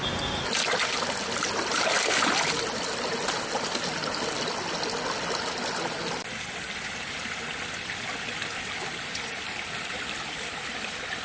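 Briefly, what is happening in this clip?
Canal water splashing.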